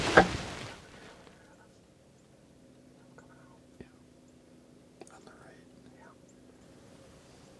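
A man whispering a few words, then near silence broken by one faint sharp click about three and a half seconds in and a little faint rustling a second or two later.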